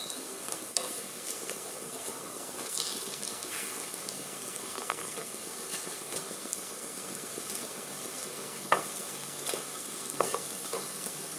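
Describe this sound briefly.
Red lentil fritters (masoor dal bora) deep-frying in oil in a kadai: a steady sizzle.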